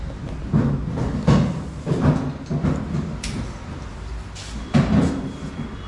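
Irregular knocks and clatter of work in a motorcycle service workshop, several short hits in quick succession over a low background rumble.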